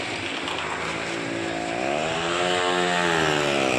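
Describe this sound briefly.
Car and motorcycle engines running inside a wooden 'well of death' drum.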